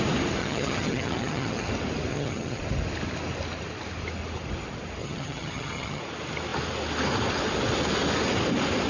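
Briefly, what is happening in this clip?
Small sea waves washing in over rocks and a pebble beach.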